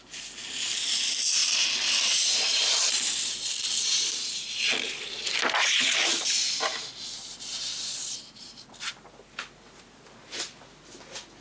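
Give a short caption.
A stainless steel cake ring is slid off with a few sharp clicks and scrapes.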